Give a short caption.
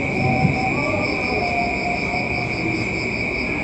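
Crickets trilling steadily in one continuous high note, with a fainter pulsing trill above it.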